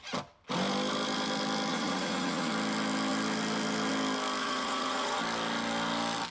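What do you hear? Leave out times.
Power drill driving a timber screw into a log: three short trigger blips.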